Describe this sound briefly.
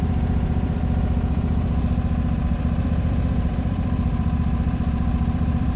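An engine idling steadily at an even speed.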